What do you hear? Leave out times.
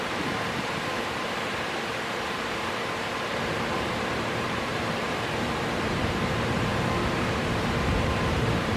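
Artificial waterfall pouring down steep rock faces: a steady, full rush of falling water.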